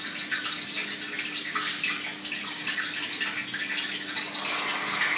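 Aquarium water trickling and dripping in quick, irregular little splashes, over a faint steady low hum.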